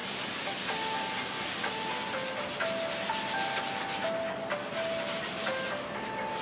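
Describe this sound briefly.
Hand sanding the painted sheet-metal top of an old cabinet with a sanding block and 120-grit sandpaper.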